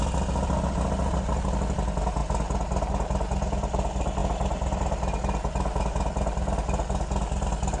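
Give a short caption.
Harley-Davidson Dyna's S&S T124 (124 cubic inch) V-twin being started.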